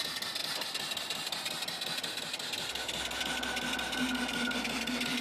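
Shop-built single-cylinder vertical steam engine, 3-inch bore and 3-inch stroke, running steadily under steam with a rapid, even beat while it belt-drives an automotive alternator. A steady tone and low hum join about halfway through.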